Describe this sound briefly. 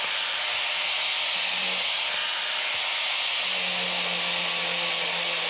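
Electric grinder fitted with a sanding disc, running at speed against a wooden knife handle: a steady high whine whose pitch dips briefly several times as the disc is pressed into the wood.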